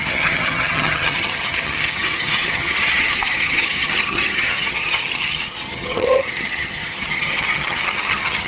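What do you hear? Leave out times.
Battery-powered Fisher-Price TrackMaster Hurricane toy engine running along plastic track, its small geared motor whirring steadily with a rattle of wheels on the track.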